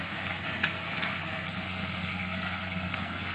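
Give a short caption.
Corn combine harvester's diesel engine running steadily with its machinery whirring, slowly getting quieter as the harvester moves away.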